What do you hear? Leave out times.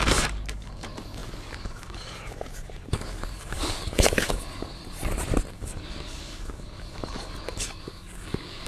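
Plastic rustling and crinkling as a collapsible PVC dog pool is unfolded by hand, its stiff wall panels and vinyl sheeting rubbing and flexing.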